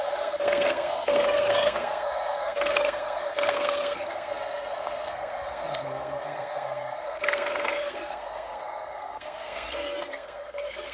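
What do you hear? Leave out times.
Small electric motor of a radio-controlled toy vehicle whining at a steady pitch, with a few short louder swells.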